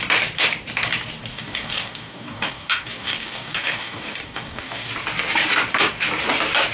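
Paper envelope being handled and torn open, with irregular crinkling and rustling of stiff paper.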